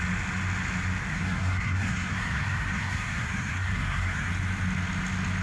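Kubota DC-70 rice combine harvester running steadily while harvesting, a continuous low engine drone.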